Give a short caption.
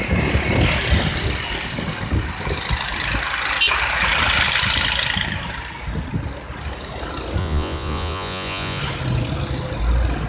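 Gusty wind rumbling on the microphone, with road traffic noise.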